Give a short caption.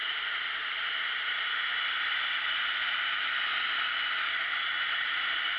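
Steady rush of wind over a motorcycle-mounted camera's microphone at road speed, with no clear engine note coming through.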